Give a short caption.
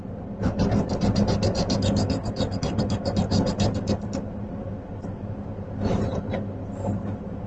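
Coloring strokes scratching on paper.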